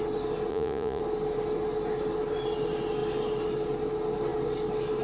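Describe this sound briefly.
Cabin sound of a JR KiHa 40 series (2000 subseries) diesel railcar: a steady, even drone of unchanging pitch, with a few faint clicks.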